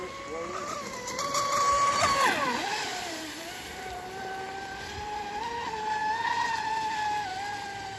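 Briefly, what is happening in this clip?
High-pitched whine of the TFL Pursuit electric RC boat's motor running at speed, its pitch rising and falling.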